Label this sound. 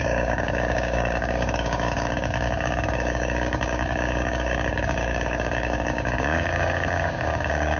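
outboard motor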